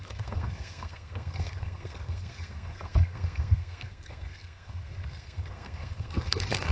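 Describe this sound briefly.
Wind buffeting the microphone of a camera on a sea kayak's bow, with choppy waves slapping and splashing against the hull. Irregular sharper knocks and splashes come through.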